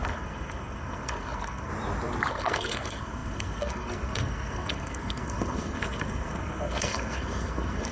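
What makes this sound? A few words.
fish splash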